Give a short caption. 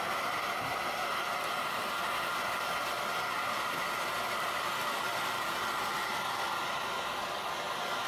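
Handheld hair dryer blowing steadily.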